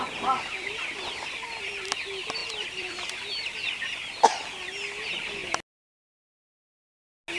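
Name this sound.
chicken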